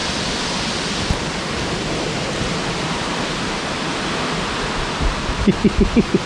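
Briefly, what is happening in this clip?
Steady rush of a flowing brook.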